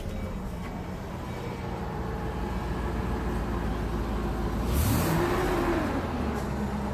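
V10 engine of a 26-foot U-Haul box truck running just after start-up, with one brief rev that rises and falls about five seconds in.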